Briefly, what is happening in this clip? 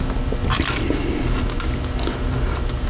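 A few faint metallic clicks and taps of bolts being handled and started into a Super T10 four-speed transmission's side cover.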